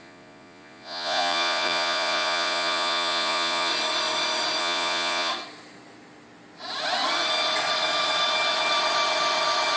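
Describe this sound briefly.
CNC machine's axis drive whining as it moves the carriage along its ball screw.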